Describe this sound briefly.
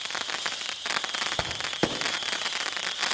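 Fireworks going off: dense, continuous crackling over a steady high hiss.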